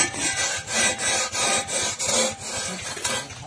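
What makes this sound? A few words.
hoe scraping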